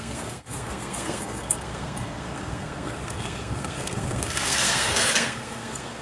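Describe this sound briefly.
Clear vinyl patio curtain being slid along its roller track and gathered up.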